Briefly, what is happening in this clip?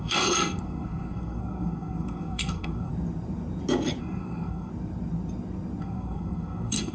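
Metal fork clinking and scraping on ceramic plates as fried squash is served, with scattered sharp clinks.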